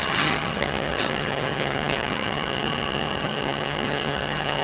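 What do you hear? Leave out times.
Production-line machinery in a meat-packing plant running steadily: conveyors and a packaging machine make a continuous mechanical noise with a steady whine in it, and scattered clicks and clacks.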